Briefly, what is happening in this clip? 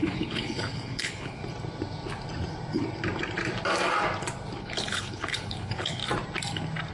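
Metal spoon and fork clicking and scraping on a plastic tray as food is gathered up, with chewing and biting between the clicks.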